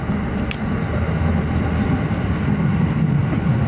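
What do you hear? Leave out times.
JR East E217 series electric train running on the line, heard from inside the carriage.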